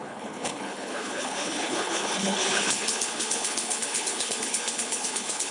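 Wimshurst machine's discs whirring up to speed, then a rapid, even crackle of small sparks snapping across the spark gap, about nine a second, stopping suddenly near the end. With the Leyden jars' outer plates disconnected, the jars store little charge, so the sparks come fast and weak.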